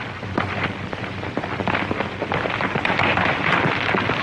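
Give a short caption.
A low steady hum.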